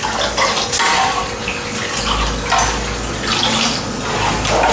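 Kitchen handling sounds while cooking: a sharp clink of a utensil about a second in, then a few lighter knocks and rustles of pans and dishes.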